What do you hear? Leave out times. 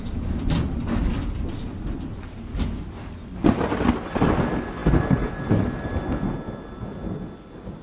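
Steady rain and rolling thunder.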